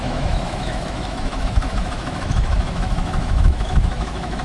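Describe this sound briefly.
A 7¼-inch gauge miniature steam locomotive hauling riding cars past, with a steady hiss and a rumble of wheels on the track.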